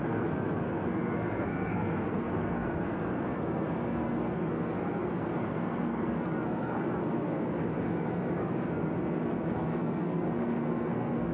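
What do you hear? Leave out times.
MRT Line 3 light-rail trains running through the station, with steady rumbling of wheels on rails as two trains meet.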